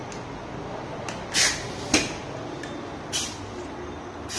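Compressed-air hose being coupled to an Ingco 1-inch air impact wrench's inlet fitting: a few short hisses of escaping air and a sharp click of the coupler, with the longest hiss near the end.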